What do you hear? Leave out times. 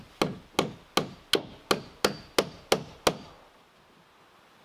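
Hammer striking a log porch rail: a few single blows.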